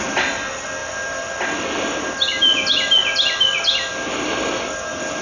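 Crickets or other insects trilling steadily and faintly, with a songbird calling a quick run of about five descending chirps from about 2.1 to 3.5 seconds in, over a faint steady hum.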